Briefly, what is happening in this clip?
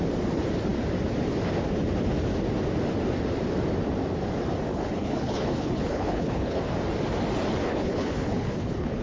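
Ocean surf breaking on the rocks and washing up a sandy beach: a steady roar.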